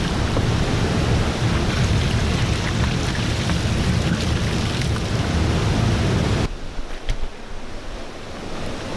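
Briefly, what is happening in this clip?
Steady rushing water of a waterfall and creek, shifting in tone a few times.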